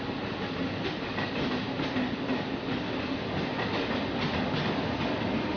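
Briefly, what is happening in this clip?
Mumbai suburban electric local train running past along a platform: a steady rumble of the carriages with the wheels clicking over the rail joints.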